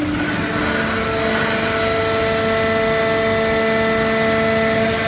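Industrial waste-paper baling line running: the hydraulic horizontal baler and its feed conveyor give a steady mechanical drone. About half a second in, a whine of several steady tones joins it and holds.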